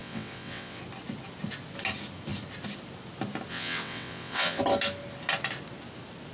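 Scattered clicks and knocks of hard craft tools being handled and set down while paper is cut, the loudest a sharp clack about four seconds in that rings briefly.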